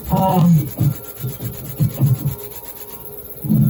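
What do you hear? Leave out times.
A woman murmuring indistinctly to herself in a few short, low bursts while she reads, with paper rubbing as she handles the pages of a folder.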